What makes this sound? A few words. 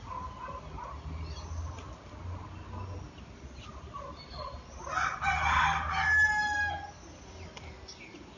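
rooster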